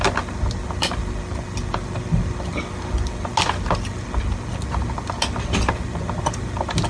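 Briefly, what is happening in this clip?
Scissors snipping at a cardboard package, giving scattered sharp clicks along with rustling of the packaging.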